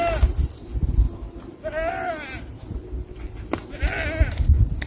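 Small livestock bleating three times: a short steady bleat at the start, then two wavering, quavering bleats about one and a half and three and a half seconds in. Two sharp clicks, the louder near the end, sound between them.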